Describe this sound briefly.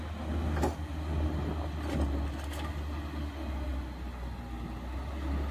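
Heavy diesel machinery of an excavator loading dirt into a dump truck, running steadily. The low engine drone swells and eases several times as it works.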